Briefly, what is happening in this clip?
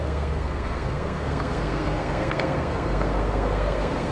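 Ink cartridge being handled and pushed into the carriage of an HP DeskJet Ink Advantage 3835 printer: a run of sharp plastic clicks and taps over a steady low hum, with a deep rumble earlier on.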